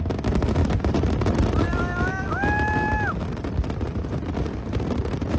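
Fireworks display bursting in a dense barrage: continuous booms and crackle. About two seconds in, a short high tone rises, holds and drops away over it.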